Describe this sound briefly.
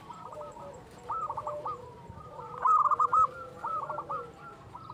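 Zebra dove (perkutut) cooing.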